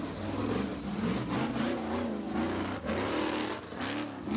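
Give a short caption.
A rock bouncer's 500-cubic-inch big-block Ford V8 revving hard again and again under full throttle while climbing, its pitch rising and falling with each burst of throttle.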